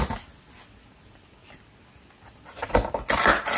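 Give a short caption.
A cat gnawing and tearing at the rim of a cardboard box: dry crunching and ripping of cardboard in several bursts, with quiet pauses between them.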